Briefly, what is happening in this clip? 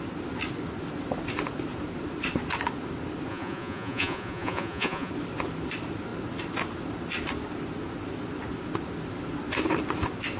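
Irregular small plastic clicks and taps as kittens bat at a camera's lens cover, some singly and some in quick clusters, over a faint steady hiss.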